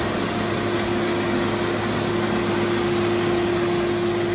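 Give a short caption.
A Fiatagri 3350 combine harvester and a tractor running steadily.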